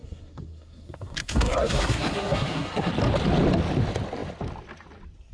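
A person falling from a kayak into the water: a loud splash about one and a half seconds in, then several seconds of splashing and thrashing that die away near the end.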